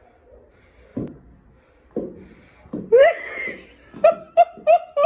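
A person's high-pitched laughter: a loud rising cry about three seconds in, then a run of about six quick 'ha' bursts, roughly three a second.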